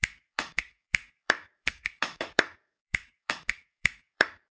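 A run of about sixteen sharp clap-like strikes in an uneven rhythm over five seconds, each dying away quickly.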